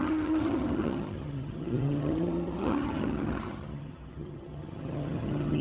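Audi R8 V10 Plus's 5.2-litre V10 revved inside a garage building as the car rolls slowly past. The engine pitch rises sharply at the start, climbs and falls again about one and a half to two and a half seconds in, drops lower for a moment, then rises once more near the end.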